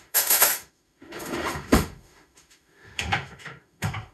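Kitchen drawer being slid open and shut while a knife is fetched: a few short scraping, rattling bursts, with a sharp knock about two seconds in.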